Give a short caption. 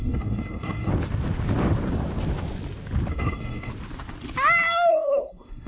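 Canyon Torque CF 9.0 mountain bike ridden fast down a dirt trail covered in dry leaves: steady rumble of tyres over dirt and leaves with rattling of the bike.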